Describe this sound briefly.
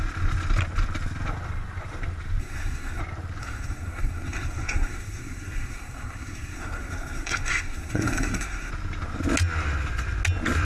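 Dirt bike engine running on a rough trail.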